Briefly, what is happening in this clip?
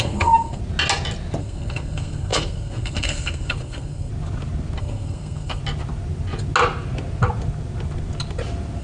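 Scattered light clicks and knocks at uneven intervals.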